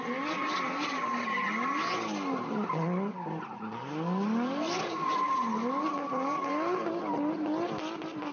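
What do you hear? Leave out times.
BMW car being drifted.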